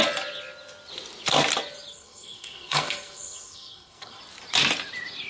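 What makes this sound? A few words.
cat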